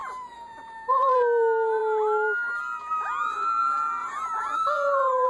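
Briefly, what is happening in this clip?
A litter of three-week-old Corgi puppies howling together in chorus. Several high voices overlap and waver in pitch.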